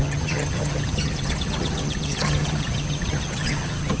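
A quick run of short, falling, high-pitched animal calls over a low rumbling background, with a few sharp knocks.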